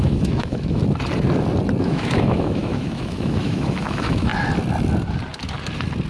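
Mountain bike riding a dirt and gravel singletrack: wind rushing over the camera microphone and the tyres rolling on dirt, with scattered clicks and rattles from the bike over rough ground.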